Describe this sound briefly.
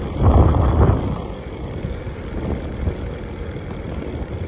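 Rush of wind on the microphone with tyre noise from a gravel bike rolling along a paved road.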